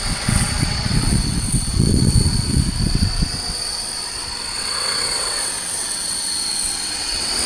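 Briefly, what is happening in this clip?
Electric RC helicopter's high-pitched motor and rotor whine, wavering slightly in pitch as it flies.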